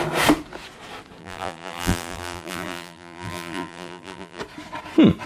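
Lid of a cardboard box slid and lifted off, with rustling and handling of the cardboard packaging and a single knock about two seconds in. A brief, loud falling vocal sound comes near the end.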